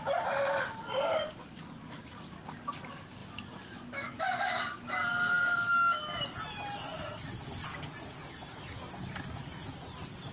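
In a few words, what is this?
rooster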